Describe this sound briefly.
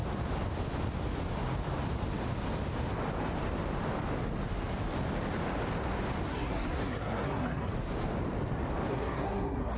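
Steady rushing wind noise on the microphone of a camera mounted on a flying RC plane, even and unbroken.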